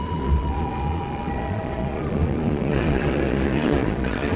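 A three-note falling chime sounds over a steady low rumble. About three seconds in, the running noise of a cable-hauled mountain train car on its rails takes over, with a brighter hiss on top of the rumble.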